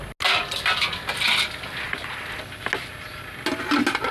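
Water splashing and sloshing in a stainless steel bowl as a slab of boiled pork belly is put into it, with a single sharp metal clink about three seconds in.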